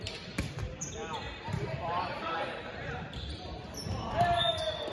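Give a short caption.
Volleyball being bounced on a hardwood gym floor and hit, in sharp single knocks, amid players' voices and calls, all echoing in a large gymnasium. A few brief high squeaks come through now and then.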